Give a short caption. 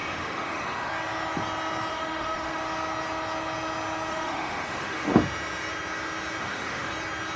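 Handheld electric heat gun running steadily, its fan motor a constant whine, as it blows hot air onto a flattened PVC pipe rib to soften it for bending.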